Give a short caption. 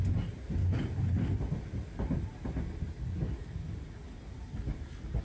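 Merseyrail Class 508 electric multiple unit heard from inside the carriage while running. The wheels rumble on the rails.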